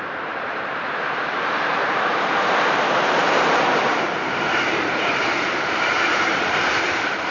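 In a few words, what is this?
train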